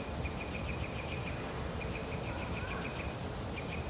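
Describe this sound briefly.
Autumn insects: a steady high-pitched drone with crickets chirping over it in rapid pulsed runs.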